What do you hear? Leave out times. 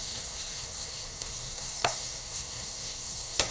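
Potato, capsicum and onion filling frying in oil in a pan, a steady sizzle.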